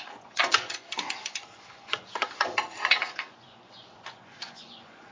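Mini ratchet on a long extension clicking in quick runs as a nut on a small-engine generator's carburetor is loosened, then a few scattered clicks.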